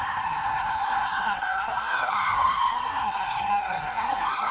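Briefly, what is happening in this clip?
Several fire apparatus sirens sounding at once, overlapping slow rising-and-falling wails with a fast, rapidly repeating yelp.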